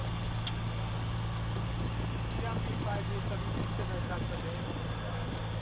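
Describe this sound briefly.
Engine of a small high-wing propeller plane running loud and steady, heard from inside the cabin with the door open.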